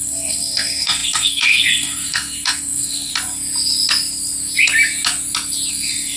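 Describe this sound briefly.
A rooster pecking feed from a bowl, its beak making quick, irregular sharp taps.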